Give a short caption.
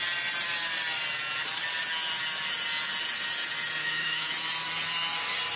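Handheld angle grinder with a cut-off disc cutting through a steel beam: a steady high motor whine over the continuous grinding of the disc in the metal.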